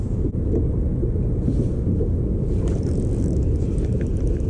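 Wind buffeting the microphone in an open boat: a steady low rumble, with a few faint ticks.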